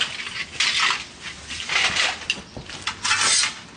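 Roofing debris being cleaned up off pavement: a run of scraping, crunching strokes, about one a second.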